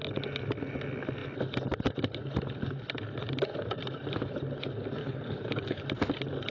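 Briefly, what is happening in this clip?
Mountain bike riding over a rough dirt woodland trail: knobbly tyres rumbling steadily on the ground, with frequent short knocks and rattles from the bike as it goes over bumps.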